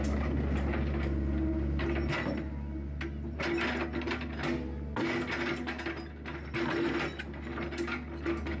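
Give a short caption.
Mini excavator's diesel engine running steadily under hydraulic load as its bucket digs, with repeated sharp knocks and scrapes of the steel bucket against broken concrete, rock and soil.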